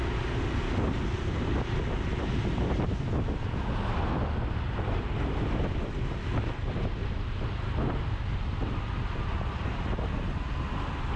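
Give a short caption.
Honda Super Cub C125's 125 cc single-cylinder four-stroke engine and exhaust running while riding, with wind noise on the helmet/bike-mounted microphone.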